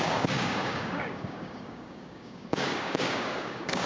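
Aerial fireworks shells bursting: a loud bang at the start, another about half a second in, then three more between about two and a half and four seconds in, each trailing off.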